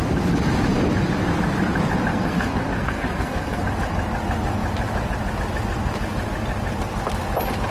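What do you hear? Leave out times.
Car engine idling steadily.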